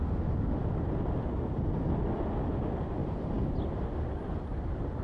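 Steady low rumble of a vehicle driving slowly, engine and tyre noise heard from on board the vehicle itself.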